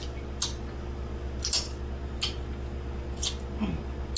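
Wet mouth smacks and sucking clicks as a man licks sauce off his fingers: about eight short, sharp smacks at uneven intervals. A brief low "mm" sounds near the end.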